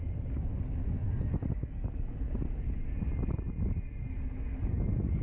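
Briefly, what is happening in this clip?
A mountain bike descending a dirt trail: wind rumbling on the camera's microphone.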